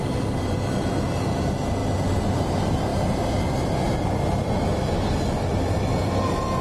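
Cargo aircraft's engines running steadily, heard from inside the plane's glazed nose as it moves along the runway. A brief high tone sounds near the end.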